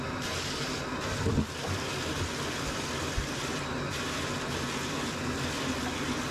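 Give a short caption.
Bathtub tap running full and steady as water is caught in a cup to wet a puppy.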